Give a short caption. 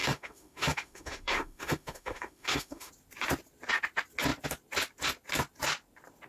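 Kitchen knife chopping a carrot on a plastic cutting board: a long run of short, sharp taps of the blade striking the board, irregularly spaced.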